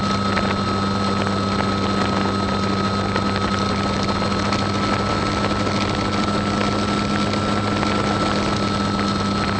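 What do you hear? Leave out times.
Radio-controlled Cap 232 model plane's motor and propeller running steadily, heard from a camera on the plane, a high whine over a rush of wind.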